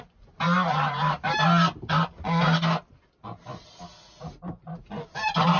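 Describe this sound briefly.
Domestic geese honking loudly and repeatedly as they are caught by hand.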